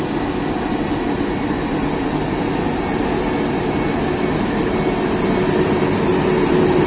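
Two ÖBB Siemens Vectron electric locomotives hauling tank wagons, approaching: a steady rumble of running gear and hum of the locomotives' equipment that grows louder, with a steady humming tone coming in about five seconds in.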